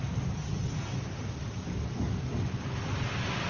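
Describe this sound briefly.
Forge shop with a 1000-ton hot forging press running: a steady low rumble.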